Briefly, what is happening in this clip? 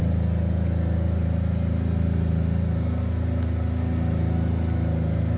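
Engine of the off-road vehicle carrying the camera, running steadily as it drives slowly along a sandy dirt trail; the low engine drone holds an even pitch and level.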